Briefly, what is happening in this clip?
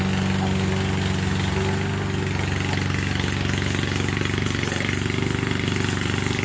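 Engine of a Vigorun VTC550-90 remote control mower running steadily while it cuts long grass.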